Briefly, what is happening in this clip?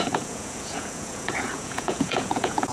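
Sharp clinks and knocks of a metal spoon and scoop against a glass mixing bowl as flour is stirred into batter.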